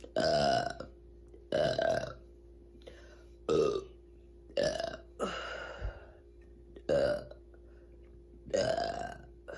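A woman burping on command: about six loud, deep burps in a row, one every second or two, some quieter and shorter than others.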